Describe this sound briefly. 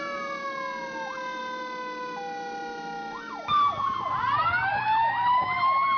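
Fire engine sirens: a siren winds up in pitch, holds.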